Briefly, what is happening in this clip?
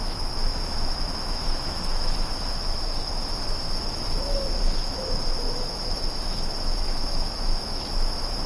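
Night-time chorus of crickets: a steady, unbroken high-pitched trilling.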